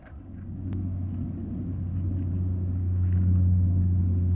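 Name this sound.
vehicle engine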